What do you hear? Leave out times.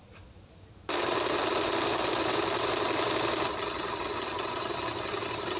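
Usha Janome electric sewing machine running at speed, stitching a straight row through a salwar cuff.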